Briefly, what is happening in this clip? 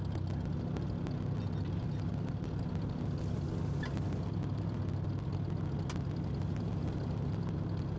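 Tractor engine running steadily under way, with scattered light clanks and rattles as it travels over rough ground.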